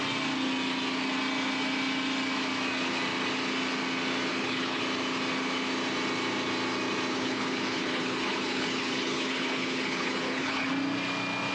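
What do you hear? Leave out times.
Stationary diesel engine powering a sawmill, running steadily.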